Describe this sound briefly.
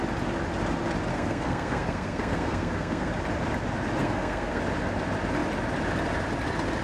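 Class 37 diesel locomotive 37198 running its English Electric V12 engine as it moves past at low speed and pulls away, a loud, continuous engine sound with a steady note.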